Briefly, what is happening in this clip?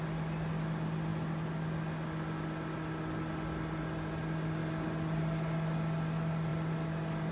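Crane engine running steadily while hoisting a suspended load, a constant low hum with no change in speed.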